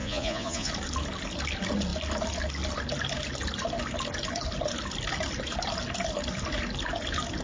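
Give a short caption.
Aquarium water trickling and bubbling steadily, with many small pops and splashes.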